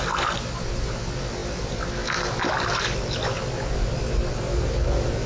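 Short splashing and rustling as a small fish is yanked out of the river on a fishing pole, loudest about two seconds in, over a steady low rumble.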